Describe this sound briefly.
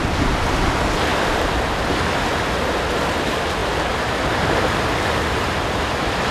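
Small waves washing onto a sandy, rocky shore, with wind, as a steady wash of noise.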